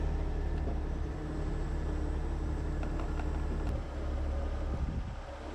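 Heavy rotator tow truck's diesel engine running steadily with a low rumble. It dips briefly about five and a half seconds in, then picks back up.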